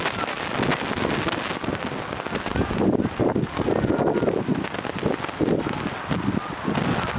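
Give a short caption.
Steady wind rumble and buffeting on an outdoor camera microphone, with faint shouts from the pitch coming through now and then.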